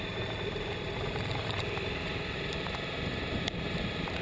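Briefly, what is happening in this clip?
Motorcycle engine running as the bike pulls away and rides along at low speed, growing slightly louder.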